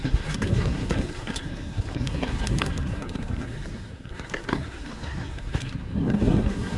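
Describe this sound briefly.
Scott Genius full-suspension mountain bike riding down a dry, rocky dirt trail: tyres rolling over dirt and stones with a steady low rumble, and frequent short clicks and clatters from the bike as it bounces over rocks.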